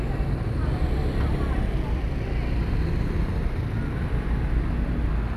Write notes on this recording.
Standing on the roadside, Traffic Sound, Tourist, Birdsong, Binaural recordings, Sony PCM D50 + Soundman OKM II